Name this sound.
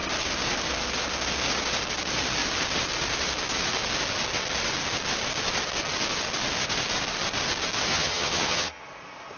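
radio static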